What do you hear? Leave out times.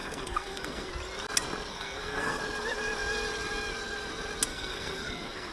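Throne Srpnt 72V electric dirt bike riding singletrack: the electric motor's whine wavers in pitch as speed changes, over the noise of tyres on dirt, with a couple of sharp clicks later on.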